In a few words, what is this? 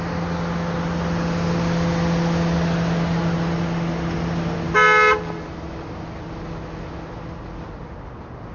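car horn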